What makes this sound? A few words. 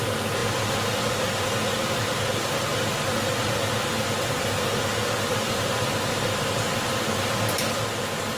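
fan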